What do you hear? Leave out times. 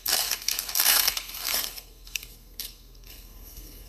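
A foil trading-card pack wrapper being torn open and crinkled by hand.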